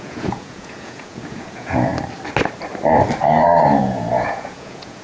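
Dogs growling while play fighting, a Hungarian vizsla and a German shorthaired pointer. A rough growl starts about one and a half seconds in, with a sharp click in the middle of it. A longer, wavering growl of about a second and a half follows.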